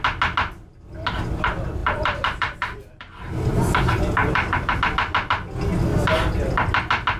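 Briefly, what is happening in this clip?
Chef's knife slicing mushrooms on a plastic cutting board.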